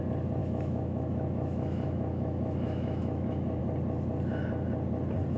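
A steady low machine hum, unchanging throughout.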